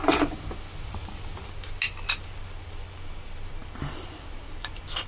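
Handling noise from small decorations being picked up and set down on a metal tier tray: a few light clicks and knocks, the sharpest about two seconds in, and a brief rustle about four seconds in.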